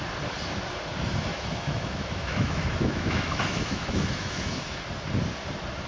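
Diesel engine of an SM42 diesel-electric shunting locomotive running under power as the locomotive moves along the track, a low uneven throb. A brighter, rattlier stretch comes in the middle.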